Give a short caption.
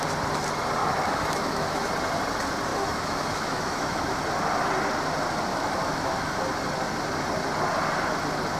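Steady road traffic noise.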